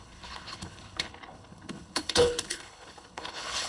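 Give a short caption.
Hand staple gun snapping staples through a sheet of Moistop paper flashing into the wall.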